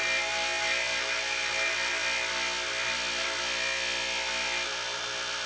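Bench grinder running steadily with a steel engine valve pressed against its spinning wheel, scrubbing carbon off the valve: an even motor hum under a rasping hiss.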